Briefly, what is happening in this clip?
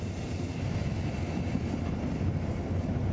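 Steady rumble of a locomotive running along the track, heard from inside its cab.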